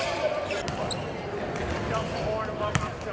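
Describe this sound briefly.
Basketballs bouncing on a hardwood gym floor amid the indistinct shouts and chatter of players and onlookers, echoing in a large gym.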